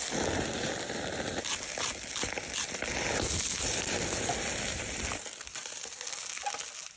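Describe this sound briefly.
Food sizzling and crackling on a wire grill over hot charcoal, with many sharp pops.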